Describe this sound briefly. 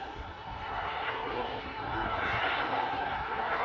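Learjet 60XR's twin Pratt & Whitney Canada PW305A turbofan engines running: a steady jet rush with whining tones, swelling and easing in loudness a few times.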